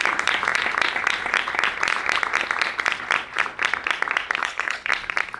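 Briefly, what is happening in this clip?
Audience applauding.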